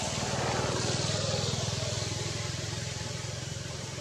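A passing motor vehicle's engine, growing louder about a second in and then slowly fading.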